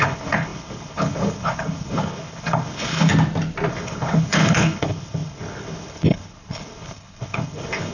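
Irregular light knocks and clicks of a GeForce RTX 3060 Ti graphics card's metal bracket and shroud bumping against a PC case as it is lined up with the motherboard slot. The loudest knocks come about three and four and a half seconds in. The card is catching and will not seat.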